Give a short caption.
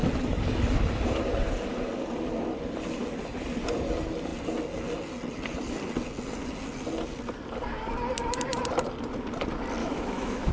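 Mountain bike riding down a dry, rocky dirt singletrack: tyres crunching over loose dirt and stones, with the bike rattling over bumps.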